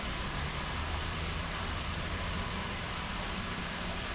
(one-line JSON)
{"title": "Binckhorstlaan, Den Haag - White Box", "date": "2012-02-06 18:25:00", "description": "A strange white box with a ventilation opening on both sides. Water seemed to be running inside.\nRecorded using a Senheiser ME66, Edirol R-44 and Rycote suspension & windshield kit.", "latitude": "52.06", "longitude": "4.34", "altitude": "2", "timezone": "Europe/Amsterdam"}